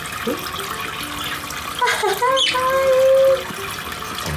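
Pet budgerigars chirping about two seconds in: a falling note, a quick chirp that rises steeply, and a held steady note lasting about a second. Under them runs a faint trickle of water flicked by hand.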